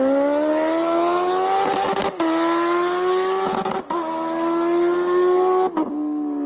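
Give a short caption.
A Kawasaki sport bike accelerating hard.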